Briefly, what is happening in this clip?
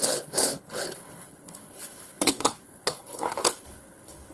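Irregular short bursts of rubbing and scraping, clustered in a few groups, over a faint steady high-pitched whine.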